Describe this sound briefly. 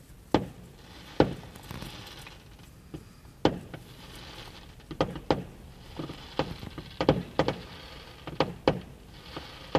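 Fireworks going off.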